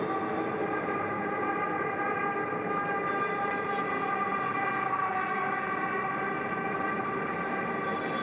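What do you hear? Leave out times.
A column of motorcycles passing through a road tunnel, engines running, with horns held in long overlapping blasts at several pitches. The sound echoes off the tunnel walls.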